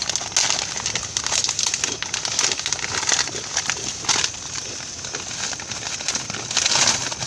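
Plastic snack packet crinkling and crackling as it is handled, in scattered irregular clicks with the sharpest about half a second in.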